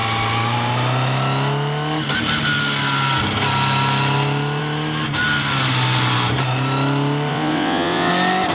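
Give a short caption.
Westfield sports car's engine driven hard on a race circuit, heard from onboard the open cockpit: the engine note climbs through the revs, drops back at each gearchange or lift for a corner, and climbs again, over and over.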